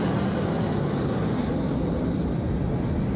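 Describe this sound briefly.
T-50B jet with a single turbofan engine flying past: a steady, loud rushing roar whose higher hiss gradually fades.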